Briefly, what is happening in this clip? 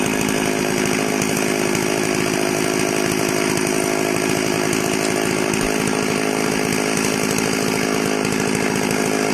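Stihl chainsaw running at a steady high speed, as in a long rip cut along a log to saw out boards.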